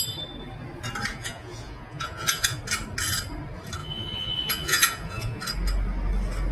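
Stainless steel kitchen utensils clinking and knocking against each other in scattered clusters, with a brief metallic ring around the middle.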